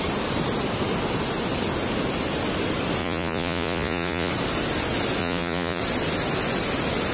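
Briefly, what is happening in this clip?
Rushing whitewater of a mountain stream and waterfall: a steady rushing noise.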